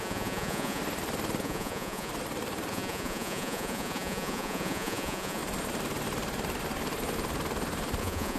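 Tour helicopter running on its landing pad, a loud, steady turbine and rotor noise, with low thumps starting near the end.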